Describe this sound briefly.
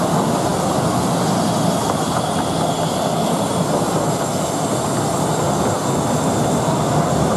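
15-inch-gauge railway carriages rolling past on the track, the wheel noise fading away.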